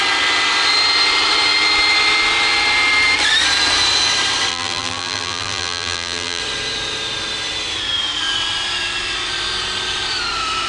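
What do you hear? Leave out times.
Engine-like running sound of a radio-controlled Peterbilt semi truck.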